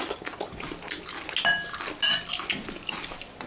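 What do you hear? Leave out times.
Close-up mukbang eating sounds: wet lip smacks, chewing and biting of chicken curry, an irregular string of sharp little clicks and smacks.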